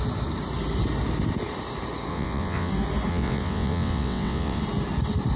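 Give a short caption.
Komatsu crawler excavator's diesel engine running steadily while it digs. The engine note dips and picks up again a couple of times, with occasional knocks from the working machine.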